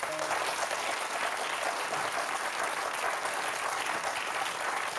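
Studio audience applauding steadily, breaking out suddenly as a quiz answer is confirmed correct.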